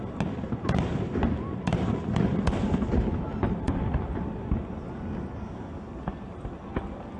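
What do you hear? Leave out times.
Fireworks display: aerial shells bursting in rapid runs of sharp bangs and crackles, in two heavy clusters.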